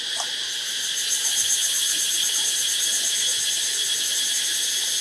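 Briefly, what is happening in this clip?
Steady high-pitched insect chorus in forest undergrowth.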